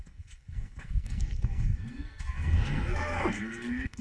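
A cow mooing: one long, low moo that bends in pitch in the second half.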